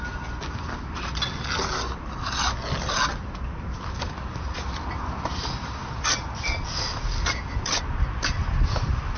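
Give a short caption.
Steel brick trowel scraping mortar on the bricks, with irregular short scrapes and taps as bricks are laid and tapped down on a wall course, over a steady low rumble.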